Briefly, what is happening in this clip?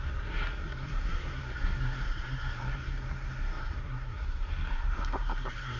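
Polaris Pro RMK Axys snowmobile's two-stroke engine pulling hard up a steep climb in deep powder, with a high hiss of snow spray.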